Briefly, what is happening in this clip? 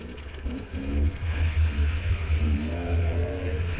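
Dirt bike engine revving up and down in repeated surges under load on a steep dirt climb, muffled, with wind rumble on the microphone.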